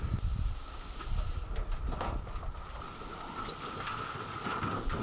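Hyundai Trago dump truck's diesel engine running with a low rumble and a steady high whine as soil slides out of the raised tipper bed, with scattered knocks. The sound cuts off suddenly near the end.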